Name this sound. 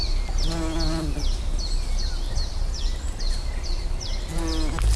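bee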